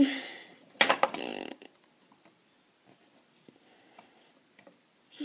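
A small plastic toy horse figurine being handled and laid down on a plastic toy bench: a knock just after the start, then a short clatter of knocks about half a second in, and faint handling ticks after.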